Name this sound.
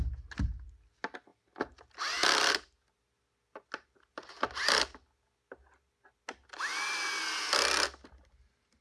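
cordless drill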